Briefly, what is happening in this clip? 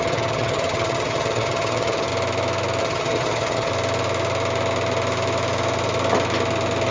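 Home-movie film projector running: a steady mechanical motor whir with a constant high hum, unchanging throughout.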